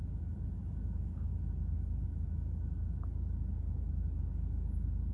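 Low, steady rumble of a vehicle heard from inside its cab as it rolls slowly in traffic, with a faint steady whine above it and one low thump near the end.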